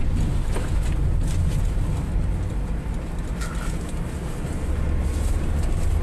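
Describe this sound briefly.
Cabin noise inside a Toyota Noah 70-series minivan on the move.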